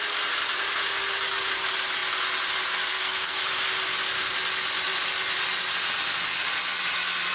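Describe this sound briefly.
Angle grinder spinning up and cutting through a steel pipe: a steady high whine over a grinding hiss.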